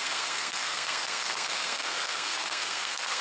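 Steady rain falling, an even hiss scattered with single drops ticking close by. One sharper tick comes about three seconds in.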